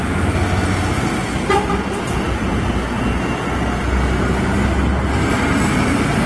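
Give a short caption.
Heavy Scania tractor-trailer trucks passing on a highway.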